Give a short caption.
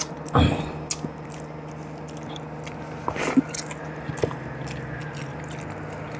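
Close-miked eating sounds: a man chewing boiled chicken and tamarind-leaf soup, with scattered mouth clicks and smacks over a steady low hum.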